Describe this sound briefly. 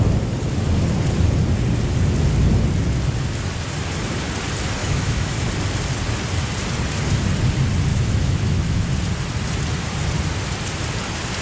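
Heavy rain from a sudden summer thunderstorm pours down in a steady hiss.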